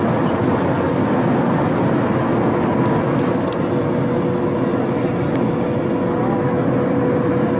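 Steady mechanical drone with a constant hum, unchanging throughout.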